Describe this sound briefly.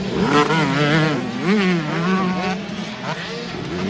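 Several 125cc two-stroke motocross bikes revving hard around the track, their engine notes repeatedly rising and falling as riders throttle through the corner and over jumps.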